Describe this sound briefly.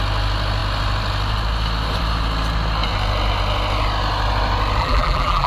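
Swaraj XM tractor's diesel engine running steadily, hauling a fully loaded sand trolley through soft sand.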